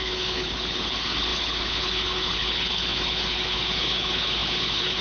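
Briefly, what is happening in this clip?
1955 Chevrolet Bel Air's 265 V8, the Power Pack version with four-barrel carburettor, idling steadily.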